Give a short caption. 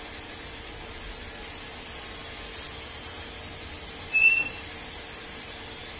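Three-roll angle bending machine running with a steady mechanical hum as a 50 mm steel angle is rolled through it into a curve.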